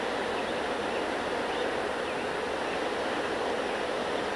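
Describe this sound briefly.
Steady rushing of fast river current around a drift boat, an even wash of water noise.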